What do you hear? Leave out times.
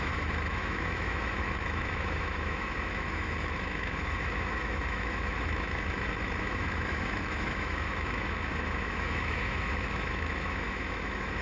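Paramotor engine and propeller running steadily in flight, heard from the pilot's seat with a constant low rumble.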